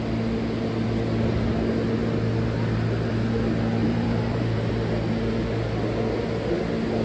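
R160 New York City subway car heard from on board: a steady hum over an even rumbling noise, holding one pitch without rising or falling.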